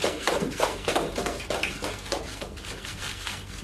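Scattered hand clapping from a small group, a quick irregular run of claps that thins out after about three seconds.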